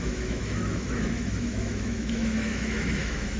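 Background of an old sermon recording with no words: a steady low mains hum and faint hiss, with soft room noise from the hall.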